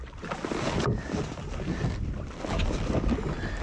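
Wind buffeting the microphone on a small open boat, an uneven low rumble, with small handling clicks and one sharp click about a second in.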